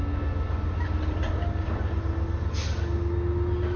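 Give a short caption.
Diesel train engine running close by with a heavy rumble.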